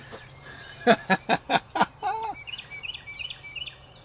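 A man laughing in a quick run of short bursts, then a bird chirping several times in the background near the end.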